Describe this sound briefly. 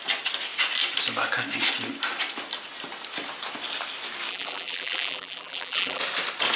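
Light metal clicks and handling of an adjustable wrench on the brass flare nuts of an air conditioner's copper refrigerant pipes, under low, indistinct talk.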